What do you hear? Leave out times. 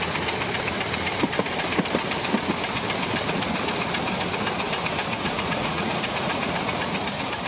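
Saxon IV K narrow-gauge steam locomotive 99 1574-5 running close by, steam hissing from around its cylinders over the knocking of its running gear.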